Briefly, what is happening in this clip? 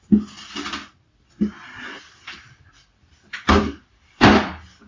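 A large knife cutting through raw tuna fillet and striking a wooden cutting board: a dozen or so irregular knocks.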